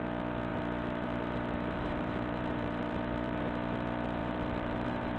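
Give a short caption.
Model plane's electric motor and propeller running at steady cruise throttle, a constant whine with many fixed tones and an even rush of air.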